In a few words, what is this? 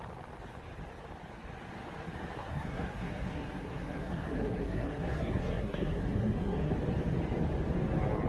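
ship engine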